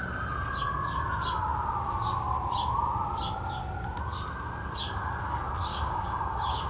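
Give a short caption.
Emergency vehicle sirens wailing, their slow rising and falling glides overlapping one another, with small birds chirping steadily throughout.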